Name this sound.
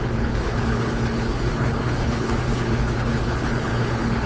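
burrowing owl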